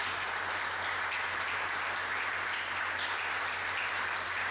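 Audience applauding steadily, the many hands clapping together at an even level.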